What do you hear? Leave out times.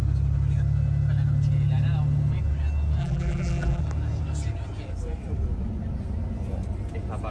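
Bus engine rumbling, heard from inside the passenger cabin.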